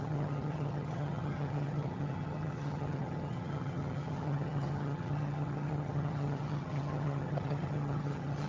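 Steady low engine hum, running at an even speed and level without change.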